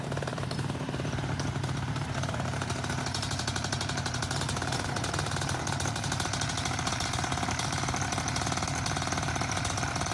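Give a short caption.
Paramotor engine running steadily at idle on the ground before launch, with a rapid, even chatter.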